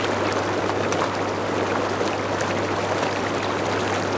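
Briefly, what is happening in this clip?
Steady rushing noise like running water, unbroken, with a constant low hum underneath.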